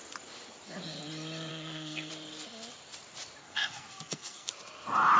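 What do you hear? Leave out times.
Tasmanian devils calling.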